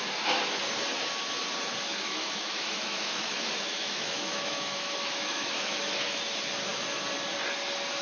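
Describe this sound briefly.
Numatic Henry HVR200 vacuum cleaner with a single-fan motor running steadily: a rush of air with a high, whiny tone on top that fades in and out a little as the floor tool moves over carpet.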